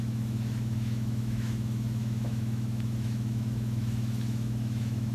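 Steady low electrical hum at an even pitch and level.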